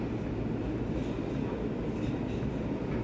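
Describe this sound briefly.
R143 subway car running on the L line, heard from inside the car: a steady, loud running noise of wheels on rails.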